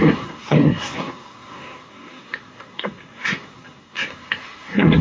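Handling noise from a Beretta A400 Xcel shotgun being cleaned: a series of knocks and clicks with some rubbing as the action is wiped and the gun shifts on the table. The loudest knocks come at the start and about five seconds in.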